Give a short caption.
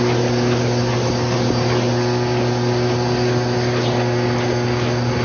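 Bissell vacuum cleaner running steadily through its hose and crevice tool over a rug, a constant motor hum with a faint high whine. Debris being sucked up makes a few faint ticks.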